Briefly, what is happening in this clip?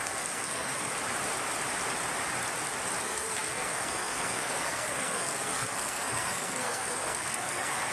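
Heavy rain falling steadily on corrugated roof sheets and a puddled yard, an even hiss that does not let up.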